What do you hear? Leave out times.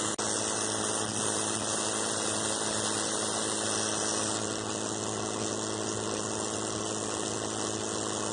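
Wooden fishing boat's inboard engine running steadily under way, with water and wind rushing past.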